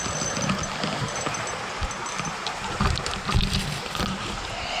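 Leafy branches rustling and scraping against the camera as someone pushes through brush, with a few knocks and crackles about three to four seconds in.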